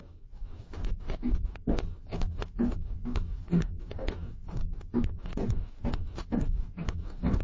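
Rapid two-footed jump landings in running shoes on a rug-covered wooden floor, about two to three thuds a second, as he jumps forward, back, centre and out to the sides at full plyometric speed.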